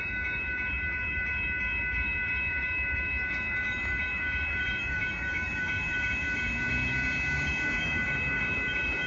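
A Union Pacific freight train of hopper cars rolls past with a steady low rumble. Over it, the grade-crossing warning bell rings in a rapid, even rhythm throughout. Near the end a car drives over the crossing.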